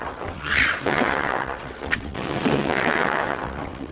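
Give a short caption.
Gunfire.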